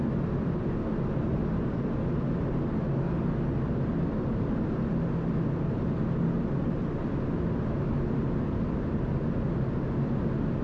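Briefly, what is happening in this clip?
Steady, even drone of a ship's machinery heard on deck, with a faint low hum running through it.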